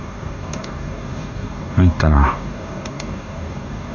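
Computer mouse clicks: two quick double-clicks, one under a second in and another about three seconds in. A short spoken word falls between them.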